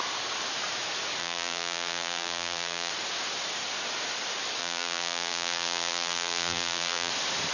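Steady, even hiss of outdoor ambience with no distinct events.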